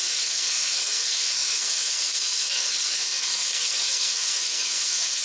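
Flour-dredged chicken pieces frying in olive oil in a pot, a steady sizzle.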